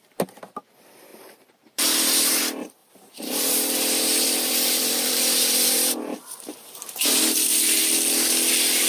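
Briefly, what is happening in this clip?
Sprayer wand spraying liquid fertiliser onto the soil at the base of soybean plants.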